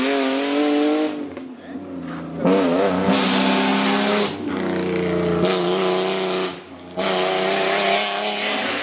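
Rally car engines revving hard as the cars drive past and through bends, the pitch climbing and falling with throttle and gear changes. The sound comes in several short takes that cut off abruptly a few times.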